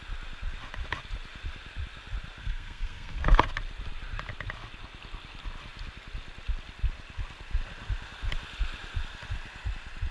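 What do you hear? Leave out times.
Mountain creek rushing and splashing over rocks in a steady wash.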